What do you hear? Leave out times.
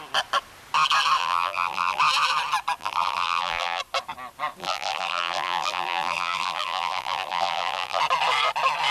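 A flock of domestic geese honking, many loud calls overlapping almost without a break.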